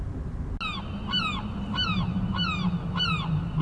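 A low rumble that cuts off suddenly about a second in, followed by a bird calling in a rapid series of short falling calls, about three a second, over a steady low hum.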